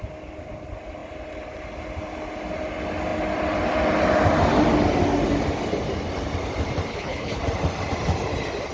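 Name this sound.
passenger train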